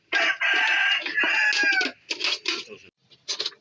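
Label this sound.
rooster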